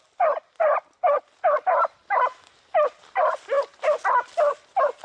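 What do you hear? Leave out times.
Beagle hounds giving tongue on a rabbit's scent line, the sign that they are on the track.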